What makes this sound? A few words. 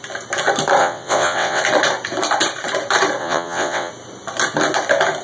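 plastic bottle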